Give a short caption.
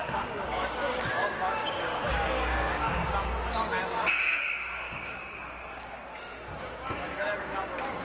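Basketball game sounds on a hardwood gym court: a ball bouncing as it is dribbled and sneakers squeaking in short bursts, over the voices of players and spectators.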